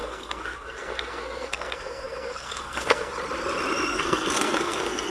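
Electric motor and gear whine of a PXtoys 9200 Piranha 1/12 RC truggy running over gravel, its pitch rising and falling with the throttle over a steady noisy background. A sharp click comes about three seconds in.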